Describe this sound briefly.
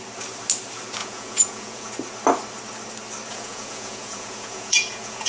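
Bearing driver being struck with a hammer to seat a bearing in an aluminium motorcycle crankcase: scattered metal clinks as the driver is set in place.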